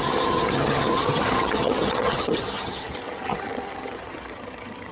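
Four-wheel-drive vehicle running slowly over rough ground, its engine and tyre noise building, with a few sharp knocks around two seconds in and a loudest single knock about two and a half seconds in. After about three seconds the sound drops away to a quieter rumble with one more small knock.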